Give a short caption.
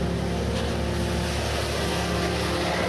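Jeep Cherokee engine pulling a homemade plow board through snow, with a rough scraping hiss as the board pushes the snow along.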